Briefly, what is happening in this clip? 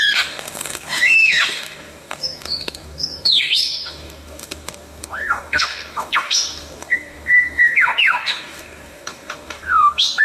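Superb lyrebird singing a rapid, varied run of mimicked bird calls: clear whistles, sweeping notes that slide down in pitch, and harsher squawk-like calls, one after another with short gaps.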